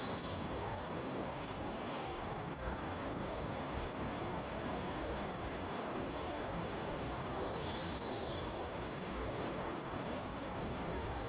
馬璘窟, Puli, Taiwan - Birds
Birds
Zoon H2n (XY+MZ) (2015/09/08 005), CHEN, SHENG-WEN, 陳聖文